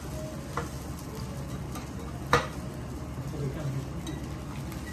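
Food sizzling on a teppanyaki steel griddle while a metal spatula and fork scrape and tap the plate. One sharp metal clack about halfway through is the loudest sound.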